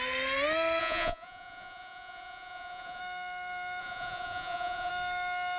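Electric motor and propeller of a Dynam Snow Bird RC plane, heard through its onboard camera: a high whine rising in pitch as the throttle comes up at launch, under a loud rush of noise that cuts off about one and a half seconds in. After that the whine holds steady as the plane flies.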